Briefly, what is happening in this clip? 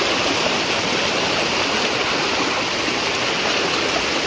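Flash-flood water rushing steadily down a creek swollen by heavy rain upstream.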